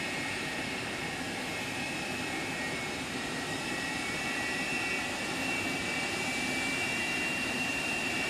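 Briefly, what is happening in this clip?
McDonnell Douglas MD-80's rear-mounted Pratt & Whitney JT8D turbofans running at taxi power: a steady jet roar with a high whine.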